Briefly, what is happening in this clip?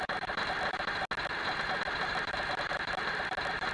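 A steady, even hiss with a faint whine in it that doesn't change, and no distinct knocks or voices.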